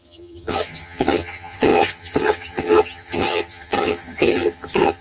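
Long-handled slotted metal skimmer stirring onions frying in oil in a metal pot, scraping against the pot about twice a second, with the frying sizzling underneath.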